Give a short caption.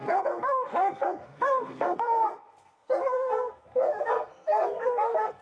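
Bear hounds barking and baying in a rapid, overlapping chorus.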